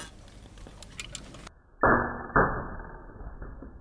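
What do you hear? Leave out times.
Pistol crossbow shot.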